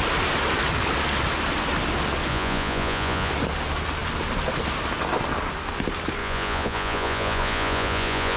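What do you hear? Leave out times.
Off-road vehicle engine running under a steady hiss of noise, with scattered clicks and knocks.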